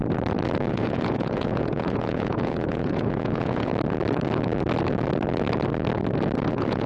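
Steady, loud wind rush and ride noise on the microphone of a camera mounted on a bicycle moving at about 30 km/h, with many small rattles through it.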